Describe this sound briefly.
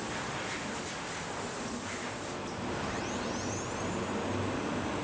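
CNC woodworking machining centre milling a wooden exterior door blank: a steady hiss of cutting and dust extraction.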